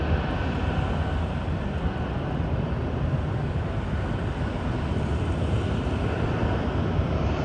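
Airbus A220-300's Pratt & Whitney PW1500G geared turbofan engines at takeoff power, a steady low rumble as the jet climbs away.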